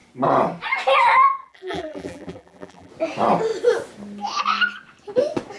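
A man and small children laughing in several short bursts, some high-pitched giggles and some deeper laughter.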